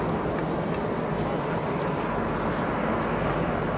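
Steady outdoor background noise, an even hiss with a few faint ticks.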